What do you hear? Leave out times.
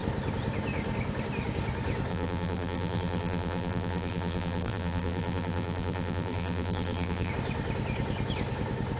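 Engines of stopped road vehicles idling steadily, a low even rumble with a fine pulse. Faint high bird chirps come and go over it.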